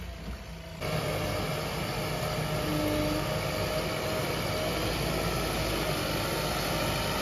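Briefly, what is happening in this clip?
Backhoe loader's diesel engine working under load as the front bucket pushes soil and stones.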